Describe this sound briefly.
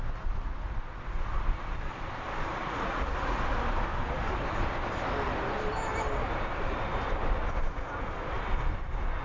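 Boeing 787-9 jet engines running at taxi power, a steady loud roar with a deep rumble underneath, swelling and easing at times.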